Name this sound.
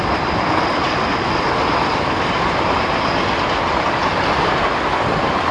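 diesel train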